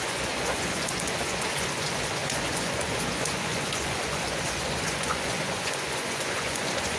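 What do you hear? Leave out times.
Steady rain hiss with scattered sharp pops and crackles from a wood campfire burning.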